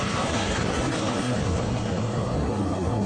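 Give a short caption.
Ocean surf washing onto a sandy beach, a steady rush of breaking waves.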